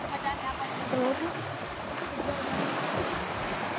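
Small sea waves washing steadily onto a sandy beach in shallow water, with faint voices mixed in.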